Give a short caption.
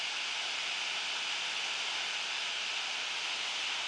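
Boeing 737-800's CFM56 turbofan jet engines running as the airliner taxis past: a steady loud hiss with a high whine.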